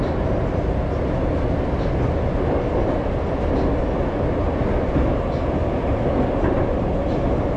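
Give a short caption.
Moscow Metro Moskva-2020 train running through the tunnel, heard from inside the car: a steady loud rumble.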